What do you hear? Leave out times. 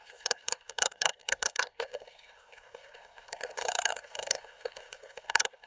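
Wood chisel paring by hand in a dovetail socket: irregular sharp clicks and ticks of steel on wood.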